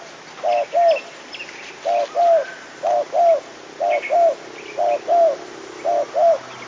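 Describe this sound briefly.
Spotted dove cooing.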